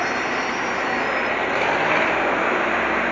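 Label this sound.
train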